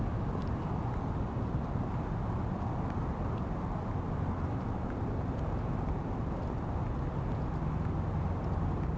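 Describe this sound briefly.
Steady low rumble of vehicle engines and traffic.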